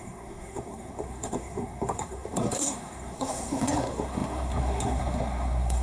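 Small clicks and taps of a pen and fingers on a hard plastic boat canopy, with one sharp click about two and a half seconds in.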